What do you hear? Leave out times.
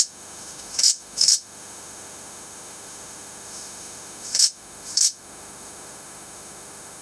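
Out-the-front automatic knife repeatedly firing its spring-driven blade out and snapping it back: about a dozen sharp clicks at uneven intervals, several in quick pairs.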